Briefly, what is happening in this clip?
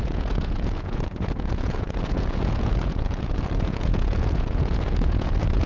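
Strong wind buffeting the microphone: a loud, steady low rumble that flutters with gusts.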